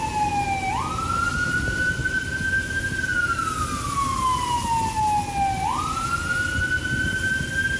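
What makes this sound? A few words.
ambulance siren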